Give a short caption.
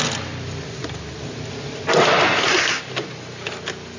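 Cordless electric ratchet running in bursts as it spins fasteners out under the hood: two short bursts early on.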